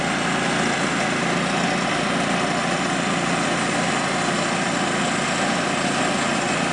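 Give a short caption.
Woodland Mills band sawmill's gas engine running steadily under load as the band blade saws lengthwise through a log.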